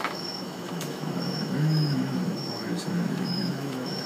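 Soft clicks and rustles of Bible pages being handled, with faint short high chirps repeating about twice a second throughout. A low murmured voice comes in briefly about halfway through.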